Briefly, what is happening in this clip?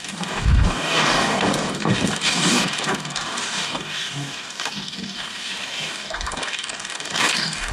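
Canoe being paddled: soft water swishes from the paddle strokes, broken by several irregular knocks of the paddle or gear against the canoe hull.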